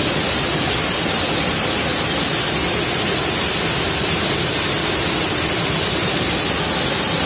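Waterfall pouring down a rock face into a pool: a steady, even hiss of falling water that does not change.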